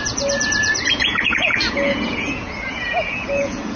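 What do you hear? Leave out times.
Birds chirping and giving rapid high trills.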